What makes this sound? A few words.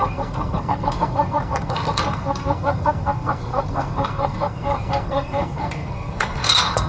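chicken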